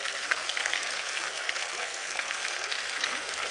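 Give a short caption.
Aquarium water bubbling steadily: a dense, unbroken stream of small bubbles popping at the surface.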